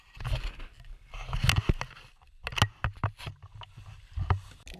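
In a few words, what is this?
underwater bubbling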